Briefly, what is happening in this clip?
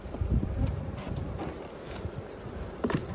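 Honeybees buzzing around an opened Langstroth hive, a steady hum.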